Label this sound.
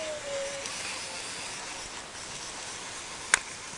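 robot toy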